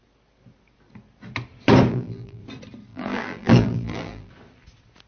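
Old rusty cast-iron hand plane being handled: two heavy clunks, about one and a half seconds in and just under three and a half seconds in, with scraping and a few small metallic clicks between and after.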